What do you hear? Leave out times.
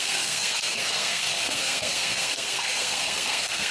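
Chunks of raw beef sizzling steadily in hot oil with sautéed onion, pepper and tomato in an aluminium pot, with a few sharp clicks from a spoon stirring them.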